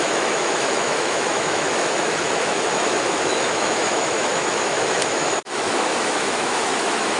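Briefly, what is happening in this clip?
Steady rushing of running water.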